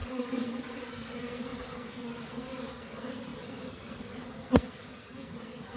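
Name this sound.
honeybees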